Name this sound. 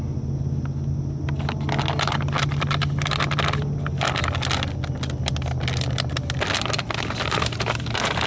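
plastic bag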